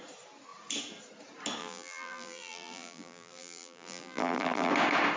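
Hard plastic parts of a laser toner cartridge clicking and knocking as the hopper section is handled and fitted together, with a few sharp clicks in the first two seconds and a louder burst of clatter about four seconds in.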